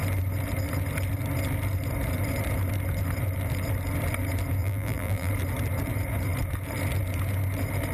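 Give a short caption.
Steady low rumble of wind and road vibration picked up through a seat-post-mounted GoPro Hero 2's sealed housing as the bicycle rolls along wet pavement.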